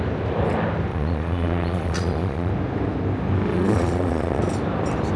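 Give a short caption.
Outdoor city ambience: a steady low rumble of traffic.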